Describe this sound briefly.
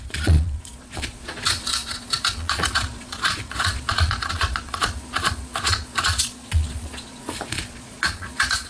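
Small precision screwdriver turning hex screws out of a graphics card's metal bracket: a busy, irregular run of small clicks and ticks.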